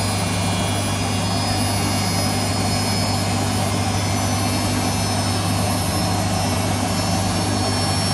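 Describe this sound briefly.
Bosch 7 kg front-loading washing machine running in suds lock: excess foam holds it back from its full spin. Its motor and drum give a steady low hum with a faint high whine that slowly rises in pitch.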